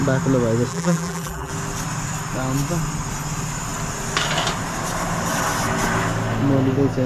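A steady low mechanical hum under everything, with short snatches of voices and a single sharp knock about four and a half seconds in.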